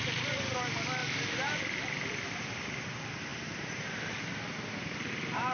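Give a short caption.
A motor vehicle passing.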